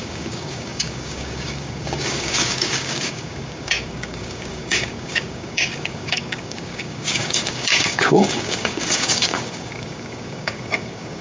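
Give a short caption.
Scattered light metallic clicks and clinks of a steel rear drum brake shoe and its parking brake lever being handled and fitted together by hand.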